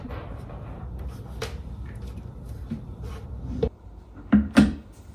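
Knocks and thumps of cat tree parts being handled and fitted together: a few scattered light knocks, then two louder thumps in quick succession near the end.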